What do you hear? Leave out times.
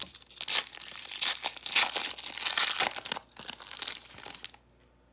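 Foil wrapper of a Panini Prestige football card pack being torn open and crumpled.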